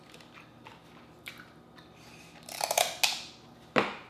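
King crab leg shell being cracked and snapped apart by hand: faint small crackles, a quick cluster of loud sharp cracks about three seconds in, then one sharp crack a second later.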